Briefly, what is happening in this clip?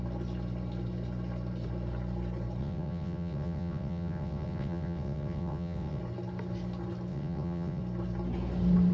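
Maytag top-load washing machine filling its tub: water running in steadily, over a constant hum from the machine.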